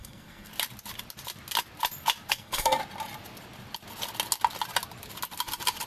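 Clear adhesive tape being pulled off its roll and wrapped around a plastic jar: a run of crackling clicks with a sharp crack about two and a half seconds in, then a thin steady squeal under the crackle as the tape peels off.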